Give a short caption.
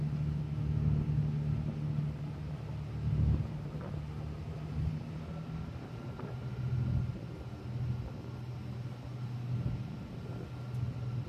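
Ferry's engine running steadily, heard on board, as a low hum.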